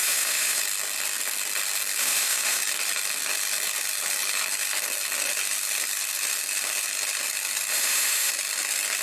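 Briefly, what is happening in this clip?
Gasless wire-feed (MIG) welding arc running 0.9 mm flux-cored wire on steel plate: a few short bursts as the arc strikes.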